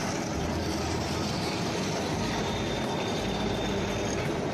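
Kolkata electric street tram running past on its rails, a steady rolling rumble of steel wheels on the track.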